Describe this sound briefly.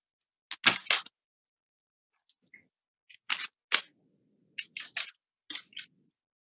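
Small pieces of cut stained glass clicking and tapping against a sheet of glass as they are set down and shifted into place. The clicks come in three short clusters with silent gaps between them.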